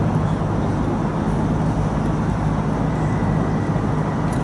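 Steady low rumble of idling engines, even and unchanging throughout, with a faint thin whine joining about two and a half seconds in.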